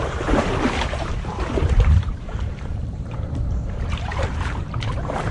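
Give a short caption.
Footsteps wading through swamp water.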